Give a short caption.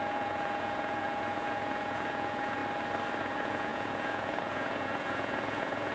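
Large rotary snowblower running steadily while blowing snow, a steady engine noise with a strong high whine and a low, even throb beneath it.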